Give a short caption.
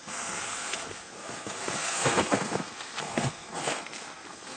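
Snow crunching and bare willow branches rustling and scraping in uneven bursts as a person crawls uphill through deep snow, dragging a wooden sled and a fishing box.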